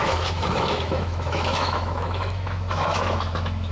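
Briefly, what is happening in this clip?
Metal hoe blades chopping and scraping into dirt, stones and broken brick, making repeated clinks and scrapes.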